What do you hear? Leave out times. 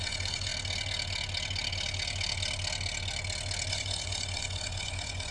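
1959 Studebaker Silver Hawk's engine idling smoothly, a steady, even exhaust note heard from near the tailpipe.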